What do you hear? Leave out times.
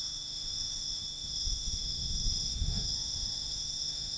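Crickets trilling continuously, a high steady shrill with a fast pulsing texture, over a low background hiss.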